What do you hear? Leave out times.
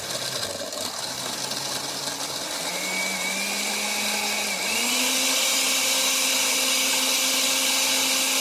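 Countertop blender motor running, blending chunks of avocado and pistachios in coconut water into a smoothie.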